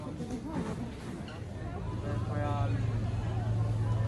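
Background chatter of an airport terminal crowd, with a steady low hum that comes in and grows louder about two seconds in.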